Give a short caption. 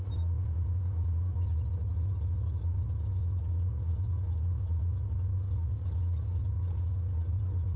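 Tractor engine running steadily under load while pulling a square baler, heard from inside the cab as a deep, even hum that does not change.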